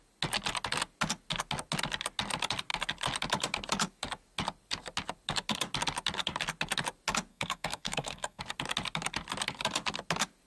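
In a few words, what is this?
keyboard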